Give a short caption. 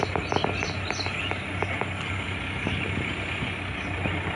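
Outdoor ambience of insects calling in a steady, rapid high-pitched pulsing.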